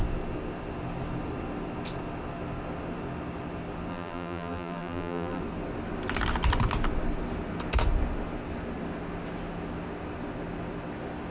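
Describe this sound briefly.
Typing on a computer keyboard.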